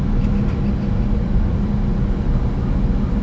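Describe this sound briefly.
Steady low rumble of urban background noise: traffic or building machinery.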